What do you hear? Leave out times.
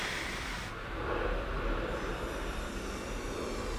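Propane torch.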